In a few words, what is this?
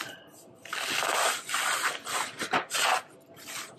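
wrapping paper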